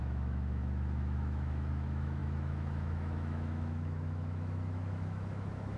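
Engine of a GMT800 GM pickup (1999–2004 Sierra/Silverado), heard inside the cab, pulling hard under acceleration at about 3,000 rpm. It is a steady drone whose pitch creeps slowly upward.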